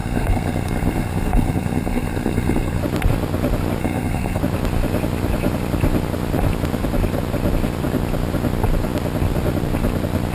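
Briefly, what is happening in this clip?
Steady low rumble of wind and movement noise on a body-carried camera moving along a dirt trail, with sharp clicks and taps at irregular moments.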